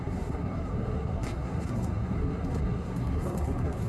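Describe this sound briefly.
Steady low rumble inside a car's cabin while it waits in an automatic car wash bay, with a few light metallic clinks.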